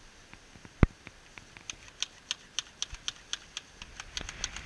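Plastic squirt gun clicking as it is handled. There is one sharp knock about a second in, then a run of quick light clicks, about three to four a second, coming closer together near the end.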